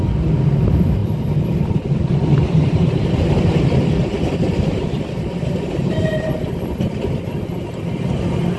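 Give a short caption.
1934 English Electric boat tram running on street track, heard from its open deck.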